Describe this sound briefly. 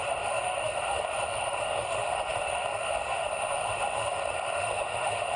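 Steady wind and road noise from a bicycle rolling down a paved road, heard through a camera mounted on the handlebars: wind rushing over the microphone with tyre hum, unchanging throughout.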